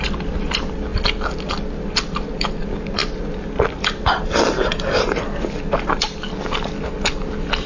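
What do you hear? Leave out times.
A person biting and chewing food close to a clip-on microphone, with many irregular sharp mouth clicks.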